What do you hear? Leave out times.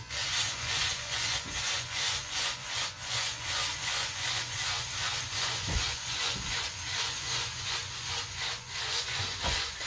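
Cordless electric hair trimmer buzzing as it is run close over a shaved scalp, its blades rubbing against the skin, with a few soft knocks as it is handled.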